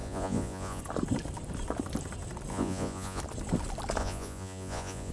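Wind-driven waves splashing and lapping at the water's edge: an uneven wash of small splashes with no steady tone.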